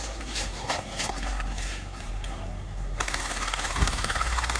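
Airsoft gun firing on full auto: a long rapid burst begins about three seconds in, after a few scattered sharp clicks.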